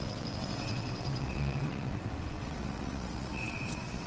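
Low steady rumble of outdoor background noise, with a few faint short high tones.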